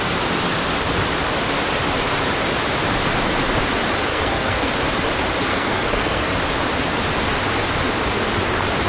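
Steady rush of a rocky mountain stream flowing through a gorge below the trail, with a few light footsteps on leaf litter a few seconds in.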